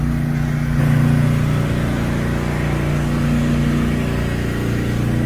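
A machine running steadily with a low droning hum, a little louder from about half a second in.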